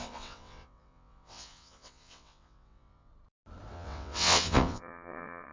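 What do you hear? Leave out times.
A string of short clips of objects crushed under a car tyre: hard plastic cracking and breaking, and soft, wet things squishing and splattering. Each clip cuts off abruptly.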